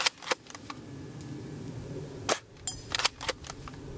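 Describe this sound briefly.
CROWN Type 96 Junior spring-powered airsoft rifle being cocked and fired.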